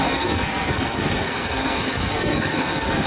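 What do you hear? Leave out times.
Caterpillar 428 backhoe loader's diesel engine running steadily as the backhoe digs, with a thin high whine over the drone and a few sharp knocks.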